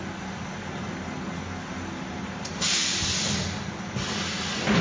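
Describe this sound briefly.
Paper tube production machinery running with a steady low hum.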